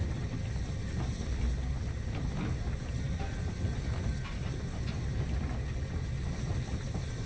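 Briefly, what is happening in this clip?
1915 Orenstein & Koppel steam locomotive running along the track: a steady low rumble with scattered light clicks from the running gear and rails.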